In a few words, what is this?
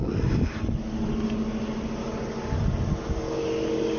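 car boot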